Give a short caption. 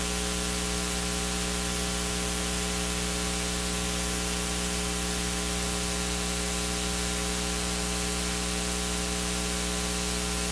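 Steady electrical mains hum with a stack of even overtones under a constant hiss.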